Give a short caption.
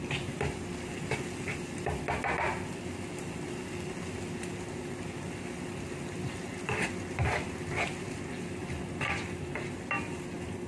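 A spatula scraping and knocking against a non-stick wok as a squid stir-fry is turned, over a soft steady sizzle.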